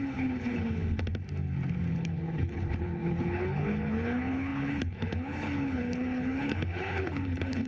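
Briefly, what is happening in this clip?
Racing sidecar's engine heard from an onboard camera, its pitch rising and falling repeatedly as the outfit accelerates and slows through corners, with short drops in pitch. A hiss of wind and tyre spray from the wet track runs under the engine.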